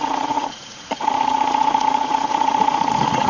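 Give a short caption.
Underwater recording with a steady mechanical hum in two level tones.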